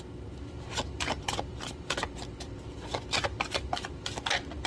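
A deck of tarot cards being shuffled by hand: quick, irregular card taps and flicks, sparse at first and picking up about a second in.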